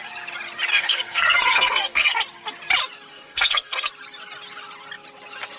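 Adhesive tape being pulled off rolls: a run of short, harsh, screeching bursts between about one and four seconds in. Faint steady tones run underneath.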